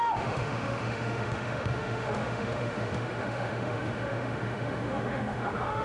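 Players on a soccer field shouting calls to each other in the first half-second, over a steady low hum and open-air background noise.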